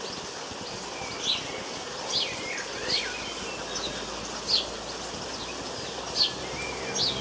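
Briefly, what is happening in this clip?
Small songbirds calling.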